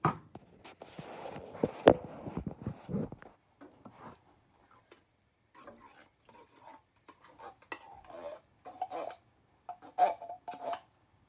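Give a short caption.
Metal spoon scraping and clinking against a tin can as condensed cream of chicken soup is spooned out: irregular runs of short, ringing clinks.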